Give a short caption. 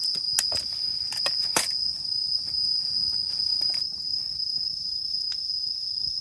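Insects trilling in one steady, unbroken high-pitched note, with a few sharp clicks scattered through it.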